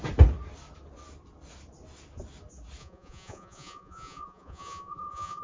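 Hairbrush being worked through short hair with a quick, even scratching rhythm of about four strokes a second. There is a thump about half a second in, and a faint, thin, wavering whistled tone through the second half.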